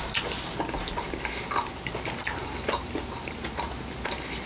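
Close-miked chewing of pita dipped in hummus: faint, wet mouth sounds with small clicks and smacks, two of them sharper.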